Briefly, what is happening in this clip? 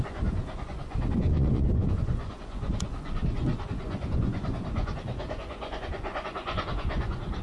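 Hudswell Clarke 0-6-0 saddle tank steam locomotive working past with its train of vintage carriages: a steady run of exhaust beats with the carriages rolling along the track.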